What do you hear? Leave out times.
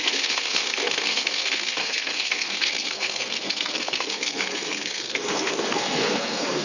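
Industrial shredder grinding material.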